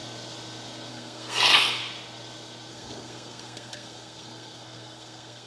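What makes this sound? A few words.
coffee slurp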